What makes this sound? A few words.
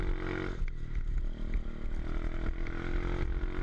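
pit bike engine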